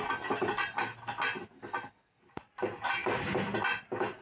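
Hard parts of an electrical board knocking and rattling as they are handled and set in place, a string of irregular clicks and knocks with a short pause about one and a half seconds in.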